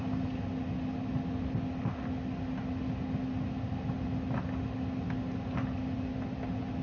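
A steady mechanical hum with a constant low tone, and a few light clicks of a metal knife and fork against a plastic container while pork roast is pulled apart, the sharpest about one and a half seconds in and more a few seconds later.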